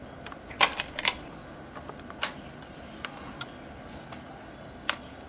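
Small sharp clicks and taps as stranded speaker wire and the wire leads of a capacitor and coil are handled and twisted together: a quick cluster just after half a second in, then a few single clicks.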